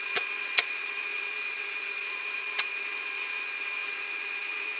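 Cockpit voice recorder background of a Yak-42D on the ground before engine start: a steady electrical hum and whine over hiss, broken by a few sharp clicks in the first second and again about three seconds in.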